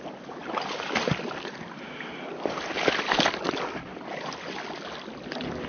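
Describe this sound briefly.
Boots wading through knee-deep marsh water and soft, sucking mud.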